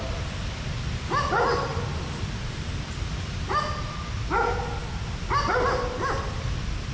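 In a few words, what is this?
dog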